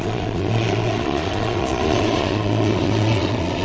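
Twin-engine propeller airliner on final approach passing low, its engines and propellers giving a loud, steady drone with a strong low hum.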